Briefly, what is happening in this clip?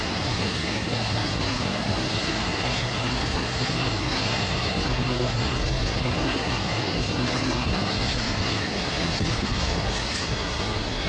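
Intermodal freight train's double-stack container and trailer cars rolling past: a steady rumble of steel wheels on rail with some clickety-clack.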